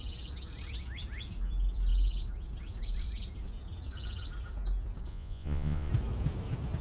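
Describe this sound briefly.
Small birds chirping and singing.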